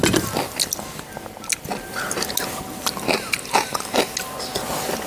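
A man eating rice with chopsticks: quiet chewing with scattered light clicks as the chopsticks touch the bowl and the wok.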